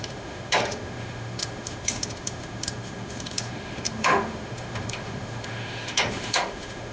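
Scattered light metallic clicks and taps as a TXV sensing bulb, its capillary tube and copper tubing are handled and fitted onto a suction line, about eight in all, with the sharpest near the middle and in a close pair near the end. A faint steady low hum runs underneath.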